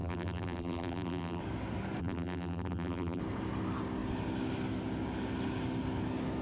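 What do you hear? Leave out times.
A motor engine drones steadily at one even pitch, with no rise or fall.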